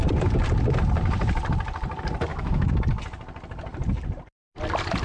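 Wind buffeting the microphone in an open boat, with many small clicks and rustles as a nylon gill net is hauled in by hand. The sound cuts out briefly about four and a half seconds in.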